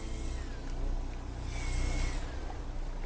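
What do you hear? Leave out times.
Fishing boat's engine running with a steady low rumble.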